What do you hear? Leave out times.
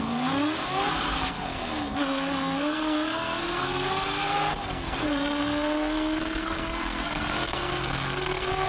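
Ford F100 pickup's engine through a Black Widow Widow Maker 10 muffler and X-pipe exhaust, accelerating hard through the gears.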